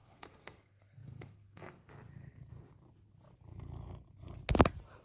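A long-haired domestic cat purring, a low steady rumble. Near the end comes one loud, brief thump, the loudest sound.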